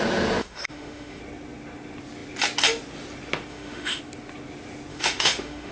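A fuller sound bed cuts off abruptly under half a second in, leaving quiet room tone with a steady low hum. Half a dozen faint, short clicks or smacks come in pairs and singly through the middle.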